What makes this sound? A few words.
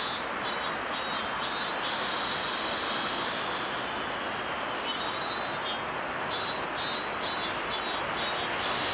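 freight train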